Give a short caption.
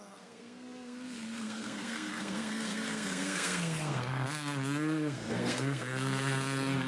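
Rallycross cars' engines revving hard, their pitch repeatedly climbing and falling as they change gear and lift off through the corners, with several cars passing in turn.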